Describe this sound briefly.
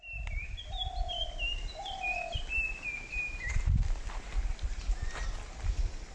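Birds calling: a quick run of short whistled notes, each stepping down in pitch.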